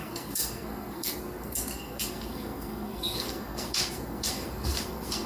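Chopsticks clicking against a ceramic bowl while picking up food: a handful of light, irregular clicks.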